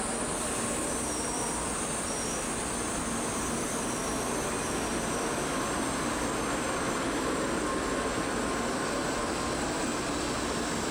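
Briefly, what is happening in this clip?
A Tokaido Shinkansen bullet train running along the station track, heard as a loud, steady rushing noise.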